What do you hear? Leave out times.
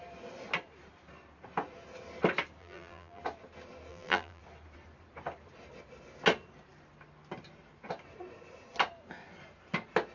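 A clog-maker's paradou, a long hinged bench knife, shaving a wooden clog blank.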